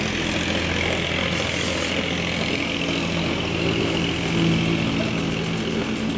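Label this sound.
engine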